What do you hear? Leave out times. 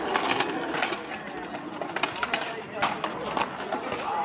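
Skateboard wheels rolling on concrete with several sharp clacks of boards striking the ground, over steady chatter from a crowd of skaters and onlookers.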